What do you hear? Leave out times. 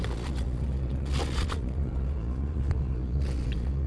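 Steady low hum inside a Shinkansen carriage, with a plastic carrier bag rustling and being handled.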